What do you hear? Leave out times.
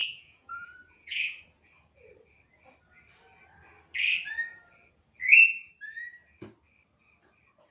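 Caged songbirds chirping.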